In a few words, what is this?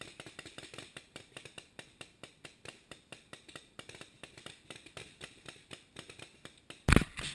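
clicking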